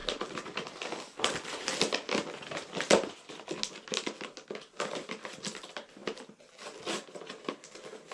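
Toy packaging being torn open and handled, crinkling and rustling in quick, irregular crackles.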